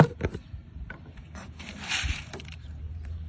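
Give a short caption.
Handling noises.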